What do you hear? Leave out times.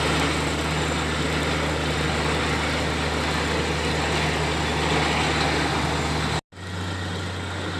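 Truck-mounted borewell drilling rig running steadily during drilling.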